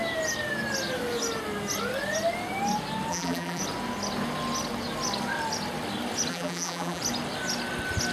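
Siren wailing: its pitch falls slowly for about three seconds, then rises again and fades. A faint, regular high ticking about twice a second runs under it.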